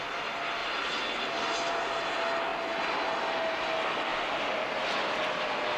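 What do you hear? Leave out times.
Boeing 787-8's GEnx-1B turbofans at takeoff thrust during the takeoff roll and liftoff: a loud, steady jet noise with a high tone that slowly falls in pitch as the airliner passes and climbs away.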